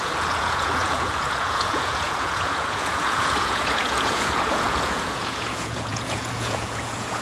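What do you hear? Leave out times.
Steady rush of a river's current flowing over a shallow, rippling run, with a low rumble of wind on the microphone underneath.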